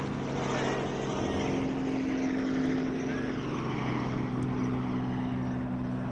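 A steady engine drone, a low hum that holds its pitch throughout, over a background haze.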